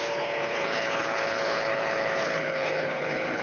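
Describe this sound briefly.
Racing powerboat's outboard engine running hard on the water, a loud, unbroken engine note whose pitch slowly rises and falls with throttle and turns.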